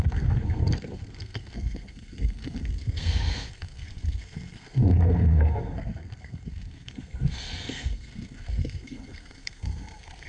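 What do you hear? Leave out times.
Scuba regulator breathing underwater: a short hiss on each inhale and a low bubbling rumble of exhaust bubbles on each exhale, about four breaths.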